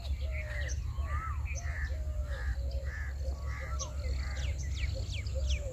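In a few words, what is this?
bird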